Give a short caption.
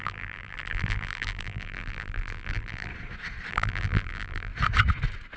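Norco mountain bike riding fast downhill on a dirt and leaf-covered trail: tyres rolling and scraping over the ground, with frequent sharp knocks and rattles from the bike over bumps. Low wind rumble on the chest-mounted camera runs underneath.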